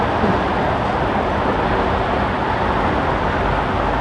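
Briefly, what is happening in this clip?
Steady city road traffic.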